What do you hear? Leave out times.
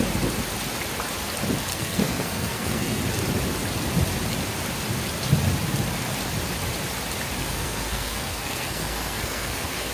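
Steady rain falling on a wet concrete courtyard, a continuous even hiss.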